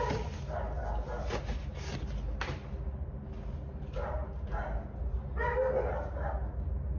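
Dogs barking in repeated short bursts, the loudest run near the end, with a single sharp knock about two and a half seconds in.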